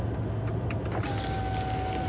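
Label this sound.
curtain motor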